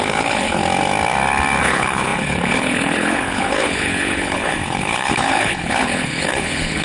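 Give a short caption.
2008 Yamaha YZ450F's single-cylinder four-stroke engine being ridden hard on a motocross track, its revs rising and falling again and again as the rider throttles on and off.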